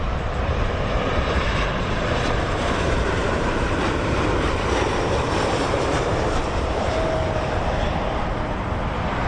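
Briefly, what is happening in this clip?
Jet engines of a Boeing 737-800 passing low on final approach and landing.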